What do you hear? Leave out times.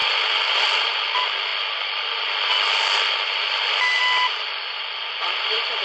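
Shortwave broadcast of Radio Farda on 9815 kHz through a cheap portable world-band receiver's small speaker. It is a steady hiss of static with weak speech beneath it, and a few short beeping tones.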